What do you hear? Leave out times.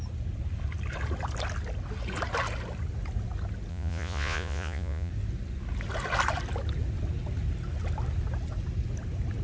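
Muddy lake water splashing and sloshing as a fishing net is hauled up and shaken out by a man wading in it, a string of short splashes over a steady low rumble.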